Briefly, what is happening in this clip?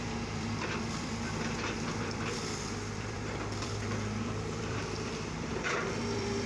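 JCB wheeled excavator's diesel engine running steadily under hydraulic load, its pitch rising at times as the arm works. The steel bucket scrapes and knocks against soil and stones at scattered moments.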